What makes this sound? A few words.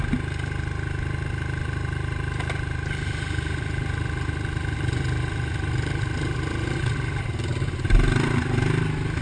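dirt bike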